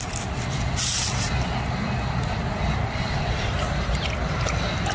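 Wind rumbling steadily on the microphone outdoors, with one short hissing rustle about a second in.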